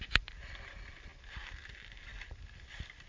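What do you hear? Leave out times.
Footsteps crunching in snow on a wooden deck.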